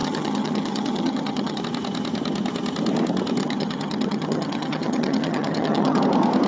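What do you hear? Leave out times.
Small boat engine of a pair of wooden fishing boats running steadily, a fast even chatter that swells and eases slightly as the boats move.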